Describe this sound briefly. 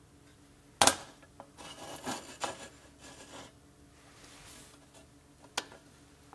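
Scattered clicks, knocks and scrapes from a rusty cast-iron toy safe bank being handled, its small door worked open.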